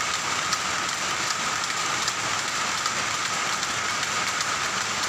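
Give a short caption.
Several power looms running together, a loud, dense, steady mechanical clatter of rapid even beats with a steady high hum running through it.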